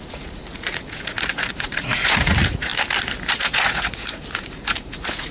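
Plastic 8x8x8 Rubik's cube being turned by gloved hands: a faint run of quick clicks and scrapes as its layers rotate, busiest in the middle.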